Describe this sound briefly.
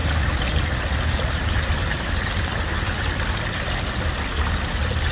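Small creek trickling over rocks: a steady flow of running water, with a low rumble underneath.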